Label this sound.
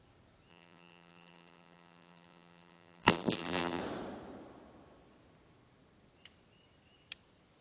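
revolver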